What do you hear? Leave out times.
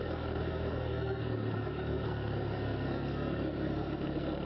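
ATV engine running while riding along, with a steady drone whose pitch rises and falls gently as the throttle changes.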